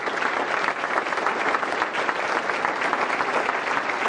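Audience applauding steadily: many people clapping at the close of a speech.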